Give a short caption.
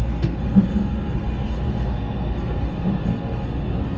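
Odakyu Romancecar limited express running at speed, heard from inside the front of the train: a steady low rumble of wheels on rail with faint clicks, and one short sharp knock late on.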